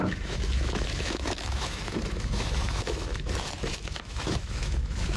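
Blue plastic bubble-wrap packaging crinkling and rustling as it is cut and torn open by hand: a dense, irregular run of crackles.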